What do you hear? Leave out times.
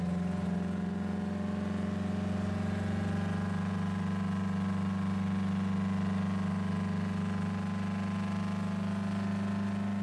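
Detroit Diesel V-71 two-stroke diesel engine of a 1977 GMC 7800 truck pulling the truck along, heard from inside the cab; the turbo has been removed to make it louder.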